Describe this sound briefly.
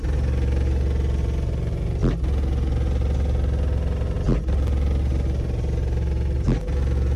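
A wall of CT Sounds Strato 8-inch subwoofers in a ported enclosure playing a bass demo loudly, heard from inside the vehicle.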